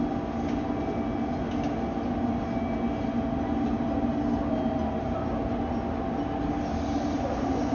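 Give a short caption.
Train running on rails.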